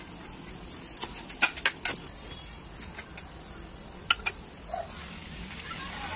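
A metal spatula clinking and scraping against a cooking pan while stirring chicken gravy, a run of sharp clinks in the middle, the loudest a pair about four and a half seconds in. Under it a faint sizzle of the food cooking in oil, growing louder near the end.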